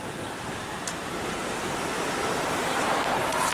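Steady rushing noise of wind and road around a Chevrolet Suburban, growing slowly louder, with a few faint clicks near the end.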